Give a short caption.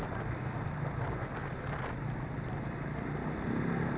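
Motorcycle engine running on the move through town traffic.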